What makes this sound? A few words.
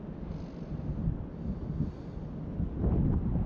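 wind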